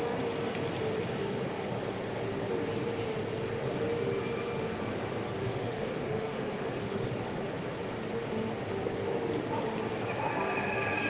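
A steady high-pitched whine held without a break over a constant hiss, with a fainter low hum beneath; about a second before the end a second, lower whistling tone joins in.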